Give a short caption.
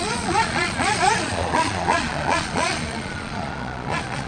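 Small nitro engine of a 1/8-scale MBX6R RC buggy revving up and down over and over as it is driven.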